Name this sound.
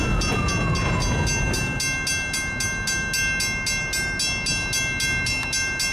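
freight train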